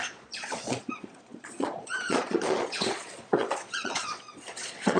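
Dogs at play over a box of new toys: a run of short, high-pitched squeals and whines, each bending up and down in pitch, many in quick succession.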